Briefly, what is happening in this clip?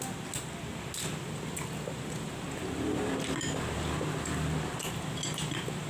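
Scattered small clicks and cracks of a cooked crab's shell being picked apart by hand.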